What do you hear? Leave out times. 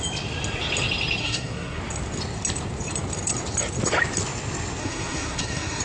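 Dogs whining and yipping while they play.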